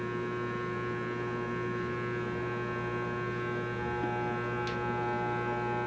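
Electric hair clippers running with a steady buzzing hum while cutting a child's hair, with two faint ticks in the second half.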